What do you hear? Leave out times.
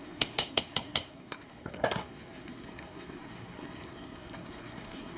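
Fried corn cooking in a pot on the stove, with a steady bubbling and sizzling.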